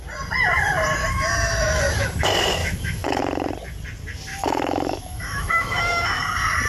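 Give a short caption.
A man imitating animal calls with his voice.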